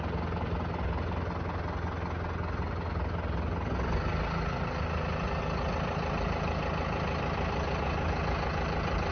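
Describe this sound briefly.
Truck engine idling steadily, its tone shifting slightly a few times.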